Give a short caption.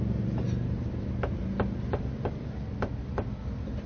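Cleaver chopping roast meat on a thick wooden chopping block.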